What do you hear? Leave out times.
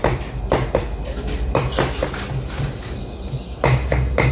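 A knife chopping and mincing raw buffalo meat for laab on a chopping board.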